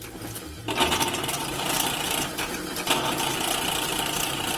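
South Bend 9-inch lathe running under power, spinning a shaft with a bevel gear on it, with a steady whir and a busy, irregular rattling clatter.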